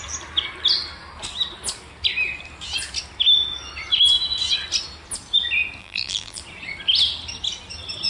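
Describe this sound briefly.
Chorus of many songbirds chirping and singing at once, short overlapping calls and trills without a break, over a faint low rumble.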